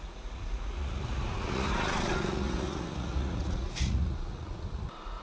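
A motor vehicle passes by, its engine sound swelling to a peak about two seconds in and then fading. A short sharp knock comes about three and a half seconds in.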